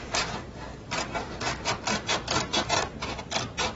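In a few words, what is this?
scissors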